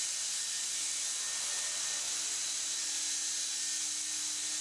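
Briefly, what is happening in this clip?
Small RC helicopter spooling up.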